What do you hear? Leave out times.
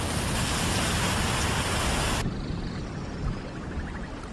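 Steady rush of a waterfall, an even hiss of falling water.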